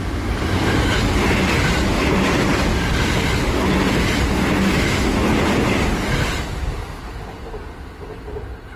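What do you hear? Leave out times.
Limited express electric train passing through the station: a rumble builds.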